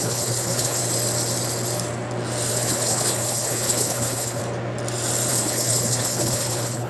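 Bare cuckoo clock movement running its cuckoo strike train with a light mechanical whir, pausing briefly about every two and a half seconds as it works the bellows wires up and down for each cuckoo.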